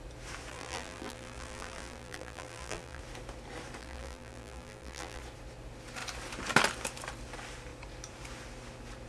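Close rustling and handling noises with scattered light clicks, and one sharp knock about two-thirds of the way through, over a steady low hum.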